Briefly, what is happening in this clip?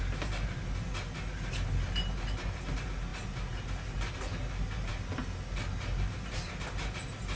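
A steady low rumble with scattered light clicks and knocks.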